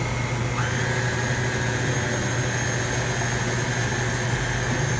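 Electric stand mixer running at low speed, its paddle creaming margarine and butter in a steel bowl: a steady motor hum with a whine that shifts slightly lower about half a second in.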